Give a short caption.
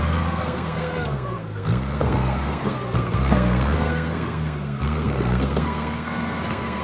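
Kubota M8540 tractor's four-cylinder diesel engine running under load as it pushes soil with a front blade, its pitch rising and falling repeatedly as the throttle and load change.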